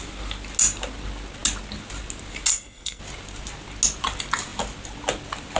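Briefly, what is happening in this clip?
Soft chewing with scattered sharp crunches of a Magnum ice cream bar's chocolate shell.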